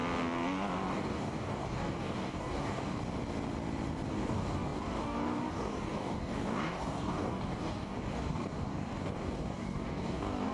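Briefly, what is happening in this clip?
A 2017 Kawasaki KX250F's single-cylinder four-stroke engine, heard from on the bike, revving up and down again and again as the throttle is worked and the motocross bike is ridden over dirt.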